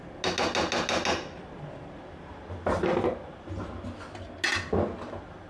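A spatula clinking and scraping against cookware as marinated chicken is scraped into a kadai: a quick run of about six clicks about half a second in, then single knocks about two and a half and four and a half seconds in, and a few softer taps near the end.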